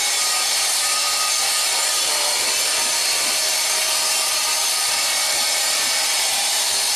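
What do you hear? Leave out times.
A vertical panel saw running and cutting through a sheet of acrylic, a steady, hissy cutting noise.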